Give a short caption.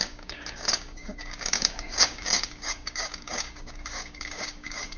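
Hand-crank flour sifter being cranked.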